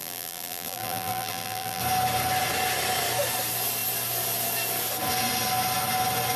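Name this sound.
bandsaw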